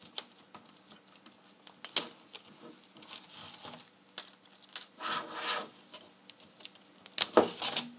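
Hands pulling the retaining clips off a spool of 3D-printer filament: scattered small plastic clicks, with rubbing and scraping against the spool and coil. Louder scrapes come around two, five and seven seconds in.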